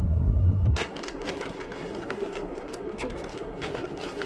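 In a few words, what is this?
plastic bag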